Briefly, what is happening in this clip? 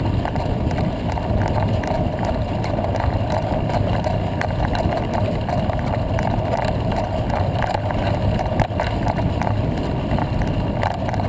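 Bicycle riding fast over a dirt road: a steady rush of tyre noise and wind on a bike-mounted microphone.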